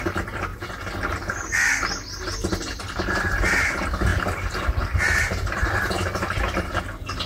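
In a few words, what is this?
bird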